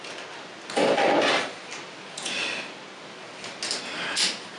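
Hard plastic toy parts being handled and pegged together: a short clatter of knocks about a second in, then a few lighter single clicks.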